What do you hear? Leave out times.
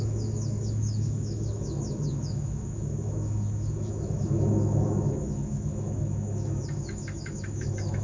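Dusk insect chorus: a steady high-pitched drone of insects with runs of rapid chirps, and occasional bird calls, over a low steady hum.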